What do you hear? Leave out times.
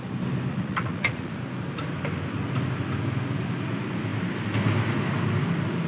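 A steady low motor hum, with a few sharp clicks of hand tools on metal.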